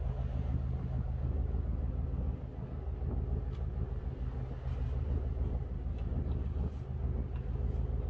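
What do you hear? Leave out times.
Fishing boat's engine running with a steady low hum, overlaid by a few short scrapes and clatters as a plastic scoop sweeps the catch across the deck.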